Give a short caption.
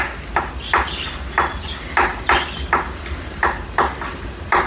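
Kitchen knife chopping roasted piquillo peppers on a white plastic cutting board.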